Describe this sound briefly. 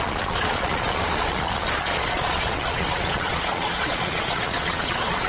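Shallow creek trickling over stones.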